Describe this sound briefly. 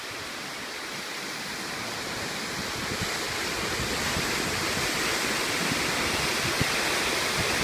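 Sea surf breaking and washing over shoreline rocks.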